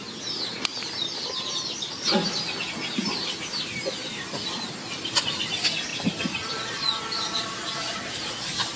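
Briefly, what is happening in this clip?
Birds chirping steadily in the background.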